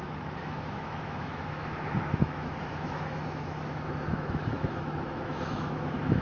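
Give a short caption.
Steady road noise of a moving car with a low engine hum.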